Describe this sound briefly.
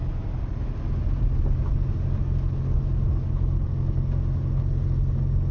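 A car driving on a wet road, heard from inside the cabin: a steady engine and tyre noise that swells and eases a little with speed.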